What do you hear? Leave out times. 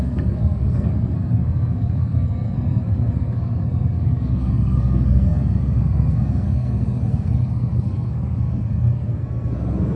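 Hidromek 310 tracked excavator's diesel engine running steadily under load as it digs, a constant low rumble with a few brief knocks.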